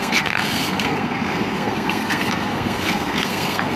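Loose sheets of drawing paper being shuffled and turned over by hand: faint, scattered paper rustles and soft taps, the strongest in the first second, over a steady background hiss.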